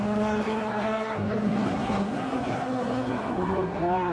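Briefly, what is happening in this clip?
Several rallycross cars' engines racing at high revs, heard together.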